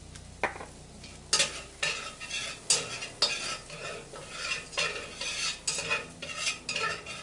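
Metal slotted spatula scraping and stirring in a stainless steel skillet, about two strokes a second starting about half a second in, with sizzling in the pan: flour being worked into the hot mixture to thicken a sauce.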